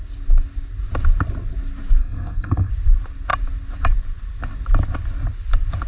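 Footsteps walking through leafy woodland undergrowth: a low thud with each step, a little under once a second, with rustling and small clicks in between.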